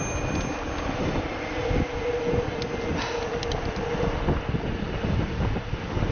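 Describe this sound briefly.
Mountain bike rolling on asphalt, heard through a handlebar-mounted camera: a continuous rumble with frequent small rattles from the bike over the road and a steady hum from the rolling tyres.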